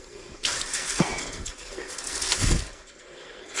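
Scuffling and a few knocks as barbed wire is worked off the hoof of a heifer lying tangled in it, with a louder low thud about two and a half seconds in.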